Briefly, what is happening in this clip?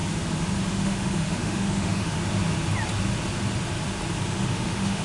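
Storm wind blowing steadily, a low rushing noise.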